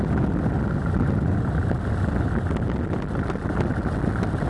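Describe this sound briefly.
Steady road and engine noise of a car driving, heard from inside the cabin, with some wind on the microphone.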